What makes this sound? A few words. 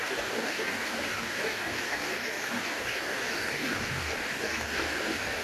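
river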